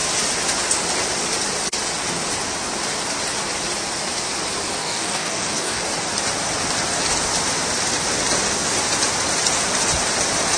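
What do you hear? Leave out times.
Heavy rain pouring down in a steady, dense hiss onto a water-covered street and pavement.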